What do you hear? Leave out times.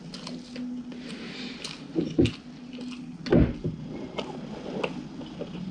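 Close-miked chewing of soft pancake with pepper salad.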